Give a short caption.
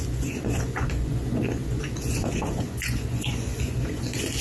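A person biting into and chewing raw chocolate chip cookie dough. The sound is faint.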